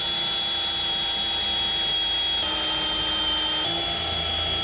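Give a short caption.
Cordless drill drilling out the spot welds that hold the clutch pedal bracket in the cab.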